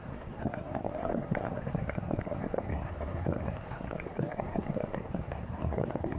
Vilnius, Lithuania, moving ice in river
Moving ice in river Neris. Recorded with contact microphones and geophone
3 March, ~13:00